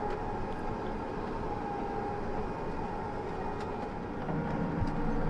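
Steady engine hum heard inside the cab of a Case IH Patriot self-propelled sprayer, with a few faint clicks. The hum drops a little lower about four and a half seconds in.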